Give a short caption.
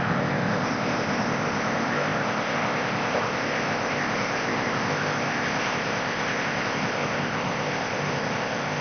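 A self-propelled forage harvester chopping maize, with the tractor hauling the silage trailer alongside: a steady heavy machinery drone with a held hum.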